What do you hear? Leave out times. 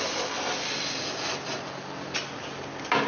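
Utility knife cutting cardboard along a straightedge.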